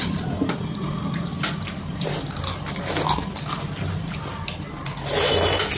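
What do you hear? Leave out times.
Two people slurping and chewing soupy Maggi curry noodles, with light clicks of chopsticks and a fork against steel plates.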